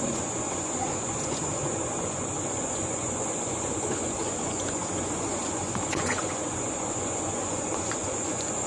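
Steady high-pitched insect drone over a faint background hiss, with one sharp tap, the loudest sound, about two-thirds of the way through.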